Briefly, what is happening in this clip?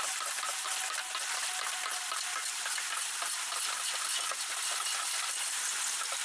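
Gasoline being hand-pumped out of a generator's fuel tank through a siphon hose into a plastic gas can: a steady rushing hiss of flowing fuel with a fast flutter through it.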